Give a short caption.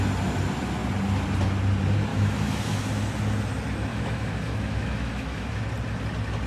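Diesel railcar engines running at a station platform.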